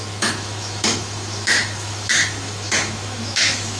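Sharp, crisp strikes repeating in a steady rhythm, about one every 0.6 seconds, over a low steady hum.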